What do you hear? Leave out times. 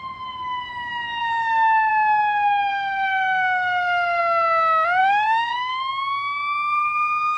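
Fire truck sirens.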